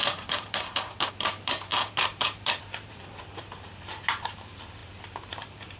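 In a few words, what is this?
sheet metal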